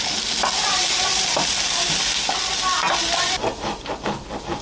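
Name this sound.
frying pan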